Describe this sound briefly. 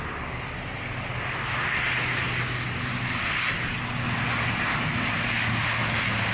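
Bombardier CRJ700 regional jet's turbofans running through its landing, a broad jet noise.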